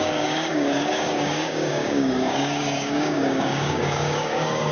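Off-road 4x4 engine revving hard under load as the truck claws through deep mud, its pitch rising and falling as the throttle works.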